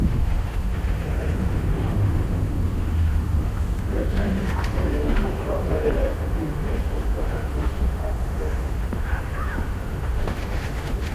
Mikolajczyka, Szczecin, Poland
Sounds of renovation.
25 September 2010